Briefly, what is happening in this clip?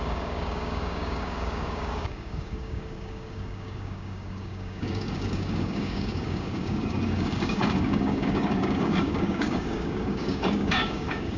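Railway carriages rolling slowly over the track with a low rumble.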